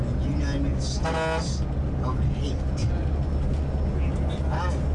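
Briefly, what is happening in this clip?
Steady low drone of a coach bus's engine and road noise heard from inside the cabin.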